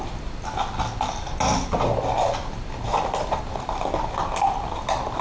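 Plastic lure packaging being handled and opened to take out a soft plastic frog lure: scattered small clicks and crinkles, the sharpest about one and a half seconds in and again near the end.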